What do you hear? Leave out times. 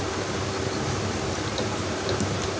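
Small clicks and taps from handling the plastic display panel and its wiring while the touch-button membrane is taken off.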